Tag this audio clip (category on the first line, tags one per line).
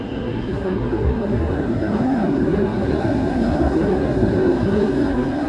Sound effects > Vehicles
embedded-track
moderate-speed
passing-by
Tampere
tram